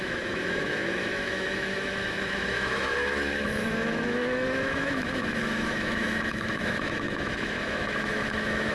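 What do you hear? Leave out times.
Ducati motorcycle engine running under way, its pitch rising and falling with the throttle and gear changes, over steady wind noise on the helmet microphone.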